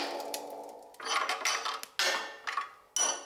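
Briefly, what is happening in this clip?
Knocks and clatter of wooden buck boards, bolts and a steel die on a shop press.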